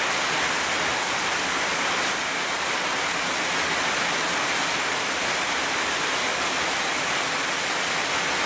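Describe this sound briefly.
Heavy rain pouring steadily down on tree leaves, an even hiss.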